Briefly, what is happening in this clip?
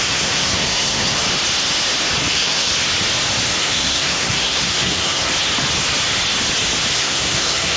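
Loud, steady rush of wind over the microphone of a camera held out of the carriage window of a moving steam-hauled train, mixed with the train's running noise.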